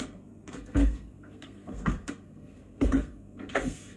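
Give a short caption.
Irregular thuds and scuffs of work boots stepping and stomping on a hard floor during martial-arts footwork, some with a quick swish of movement.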